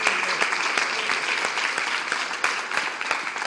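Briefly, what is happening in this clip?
Audience applauding.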